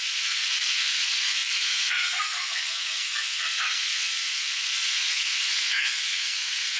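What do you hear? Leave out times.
Close-up sound of a barber's hands massaging a man's face and scalp.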